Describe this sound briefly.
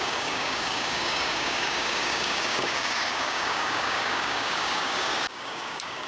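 Steady running noise of vehicles or machinery mixed with indistinct voices.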